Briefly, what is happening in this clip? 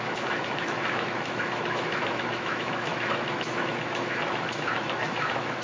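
Old Camelback drill press running with a Jarvis tapping head threading holes in a metal plate: a steady motor hum with frequent irregular light clicks from the tap and the tapping head.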